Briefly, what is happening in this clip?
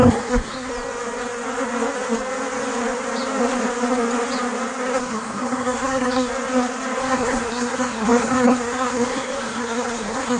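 Honeybees buzzing, a steady low hum with overtones.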